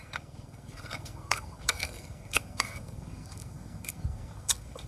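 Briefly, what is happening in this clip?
A person chewing food close to a clip-on microphone: irregular short clicks and smacks of the mouth, about a dozen in all, over a faint low steady hum.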